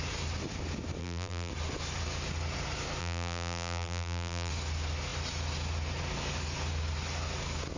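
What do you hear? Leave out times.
Pressure washer running steadily: a low engine hum under the hiss of the wand's spray hitting the dump truck trailer.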